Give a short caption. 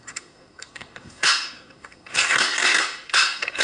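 Ruger Precision Rifle's bolt action being worked in a function check after reassembly: a string of sharp metallic clicks and clacks from the bolt and trigger. A few faint clicks come first.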